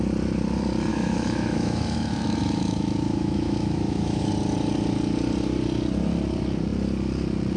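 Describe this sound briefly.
ATV engine running steadily and loud while riding, heard close from the machine itself.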